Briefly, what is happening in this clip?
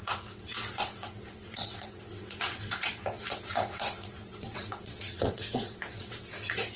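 Silicone spatula stirring and scraping thick chocolate batter in a glass bowl, with scattered taps and clinks against the glass, as eggs are cracked in one at a time.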